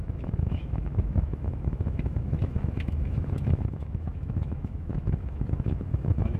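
Car driving along a bumpy dirt road, heard from inside the cabin: a steady low rumble of tyres and body with irregular bumps and light knocks.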